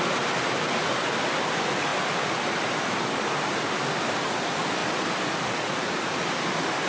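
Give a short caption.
Steady rush of a mountain stream and waterfall.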